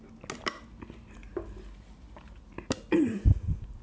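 Close-miked mouth sounds of drinking cola through a straw and swallowing: a few small, sharp wet clicks, then a short breathy sound with a falling pitch about three seconds in.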